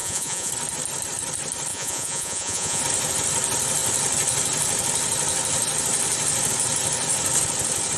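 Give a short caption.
Teletype machine clattering rapidly and steadily as it prints a news-wire page.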